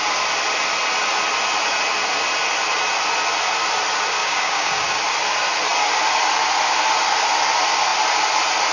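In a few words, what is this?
hair dryer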